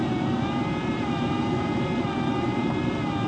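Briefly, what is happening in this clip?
Steady rush of airflow around an ASW-15b glider's canopy in flight, with an audio variometer's continuous tone wavering slowly up and down in pitch as the climb or sink rate changes.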